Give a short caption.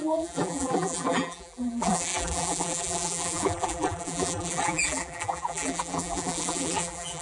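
A glass bowl clinks and knocks against a stoneware slow-cooker crock several times.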